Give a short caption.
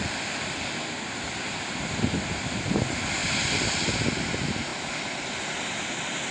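Wind buffeting the microphone in short low gusts over a steady rushing hiss.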